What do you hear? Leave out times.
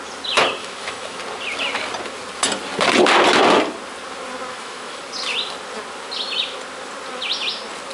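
Honeybees buzzing in a steady swarm around opened hives, with single bees zipping close past the microphone. Scattered knocks and scrapes from wooden hive boxes and frames being handled.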